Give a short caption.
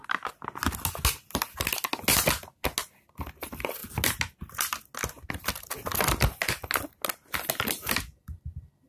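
Clear plastic packaging crinkling and tearing as it is pulled off a toy foam-dart blaster, in irregular bursts with short pauses.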